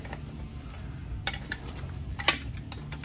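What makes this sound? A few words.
wrench and nuts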